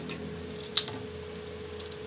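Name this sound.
food preparation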